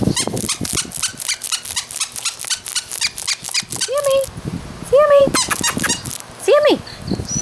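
A small dog chewing a squeaky toy: a quick run of sharp squeaks, about five or six a second, for about four seconds, then a few longer, separate squeaks.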